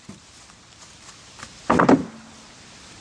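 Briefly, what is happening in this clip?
Chainsaw in a chainsaw mill running at full throttle, ripping a white pine log into 1-inch boards: a steady engine note under the hiss of the chain cutting.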